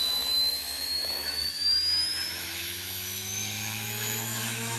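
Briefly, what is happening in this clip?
Align T-Rex 470 electric RC helicopter spooling up on the ground.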